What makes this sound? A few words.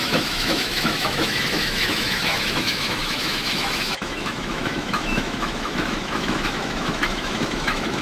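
steam train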